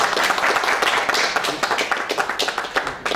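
Applause: dense hand clapping that thins into scattered single claps near the end.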